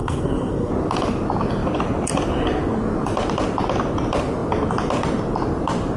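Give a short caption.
Laptop keyboard being typed on: irregular keystrokes in short runs, with pauses between them.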